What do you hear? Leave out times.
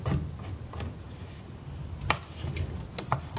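A rusty nut and bolt being loosened at the pivot of a wooden folding-table leg with slip-joint pliers and a hand tool: metal and wood scraping and rubbing, broken by frequent short clicks and knocks.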